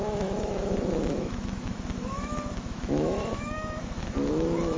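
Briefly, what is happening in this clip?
Recorded cat meows played back through computer speakers.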